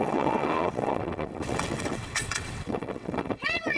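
A high-pitched wavering cry that rises and falls, heard near the end, after a few sharp clicks or knocks, with windy noise in the first second.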